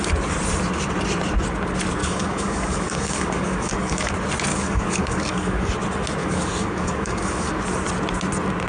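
A sheet of A4 paper being folded and creased by hand: scattered soft rustles and small irregular taps over a steady low hum.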